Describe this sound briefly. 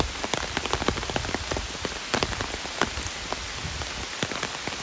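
Heavy rain falling on an umbrella: a dense, fast, unbroken patter of drops hitting the taut fabric. A low rumble comes and goes underneath.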